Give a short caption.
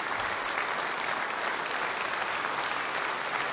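Audience applauding, a dense, even clapping that holds steady throughout.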